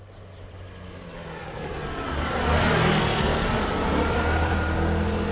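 A motor vehicle approaching, its engine growing louder over the first three seconds and then running steadily close by.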